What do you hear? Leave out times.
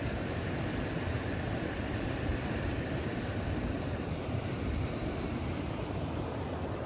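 A small mountain stream rushing steadily over stones.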